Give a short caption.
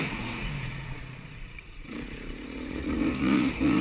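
Dirt bike engine revving under throttle on a rough trail.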